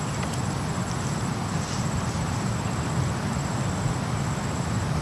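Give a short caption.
Insect (cricket-like) trilling as a thin, steady high tone over a low outdoor rumble.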